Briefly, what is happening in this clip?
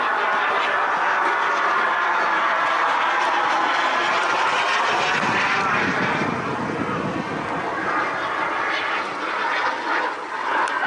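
BVM Ultra Bandit model jet's JetCat P-200 gas turbine heard from the ground as the plane flies past overhead: a loud jet noise with sweeping, phasing tones as it moves.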